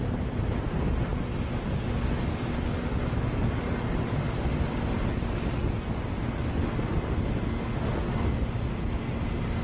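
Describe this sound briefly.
Steady rush of wind over the microphone with the engine and road noise of a motor scooter cruising at speed.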